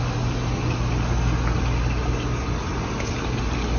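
A steady, low machine hum that holds the same pitch throughout.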